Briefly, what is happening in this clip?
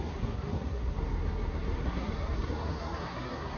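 A Class 165 Turbo diesel multiple unit runs in along the platform.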